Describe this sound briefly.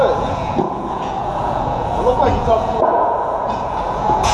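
Busy gym: background voices, with a few sharp thuds and clanks of weight equipment.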